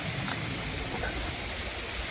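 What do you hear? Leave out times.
Steady rushing of a small waterfall and stream cascading over rock ledges, an even hiss throughout.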